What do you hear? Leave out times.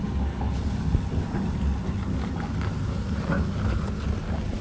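A vehicle engine running steadily with a low rumble.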